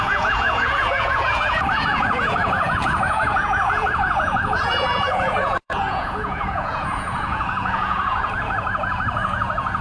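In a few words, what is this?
police siren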